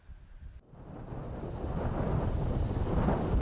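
Wind buffeting the microphone of a camera carried on a moving bicycle. After a cut about half a second in it grows steadily louder as the rider gathers speed.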